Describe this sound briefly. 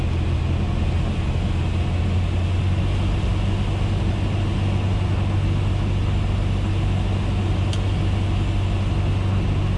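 Cessna 172's four-cylinder Lycoming engine and propeller droning steadily in the cabin during a descent on final approach, the engine note shifting slightly a couple of times.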